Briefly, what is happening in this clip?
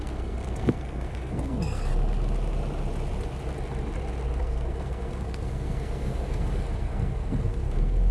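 Heavy rain beating on a car's roof and windscreen, heard from inside the cabin, over a steady low rumble, with a few sharp knocks.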